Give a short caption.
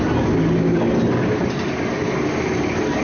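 Vintage double-deck electric tram passing close by as it pulls away.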